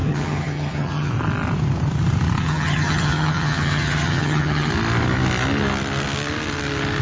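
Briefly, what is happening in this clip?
Sport quad bike (ATV) engines revving as the quads climb and cross sand dunes, the pitch rising and falling with the throttle.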